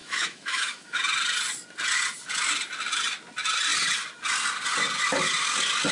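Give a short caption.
Losi Micro Crawler's small electric motor and gearbox whirring in stop-start bursts as it crawls, with its tyres rubbing and scraping over the plastic bodies of other RC cars.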